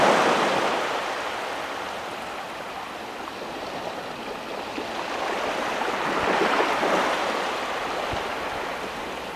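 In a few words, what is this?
waves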